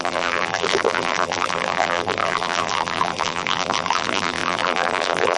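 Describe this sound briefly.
Small stream trickling and babbling.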